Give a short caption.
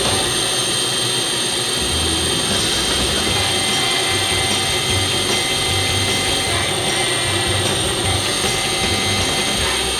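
Helicopter engine and main rotor running steadily at idle on the ramp, heard from close by on the airframe.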